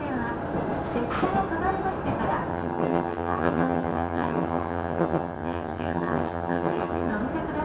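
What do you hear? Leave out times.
KiHa 110 series diesel railcar running at speed, heard from inside the car: engine noise mixed with the wheels running on the rails.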